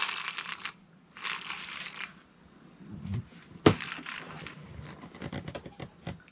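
Close handling noises: two short bursts of crinkling, a single sharp knock about halfway through, then a run of small irregular clicks. A faint steady high insect drone runs underneath.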